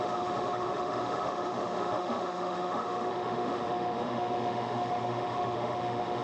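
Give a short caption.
Metal lathe running steadily, its motor and gear drive giving a constant whine, while a carbide cutter on a hand-swung cone-cutting attachment takes light cuts in the spinning aluminium round stock.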